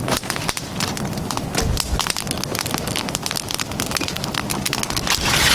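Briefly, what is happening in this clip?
Wood campfire burning, crackling steadily with a dense run of sharp pops.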